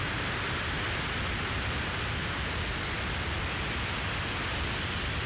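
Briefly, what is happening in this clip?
Aerojet Rocketdyne RS-25 liquid-hydrogen/liquid-oxygen rocket engine firing steadily during a long-duration hot-fire test: a loud, continuous, even rush of exhaust noise that holds without change.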